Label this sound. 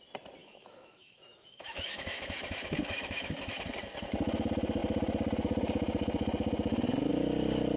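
motorcycle engine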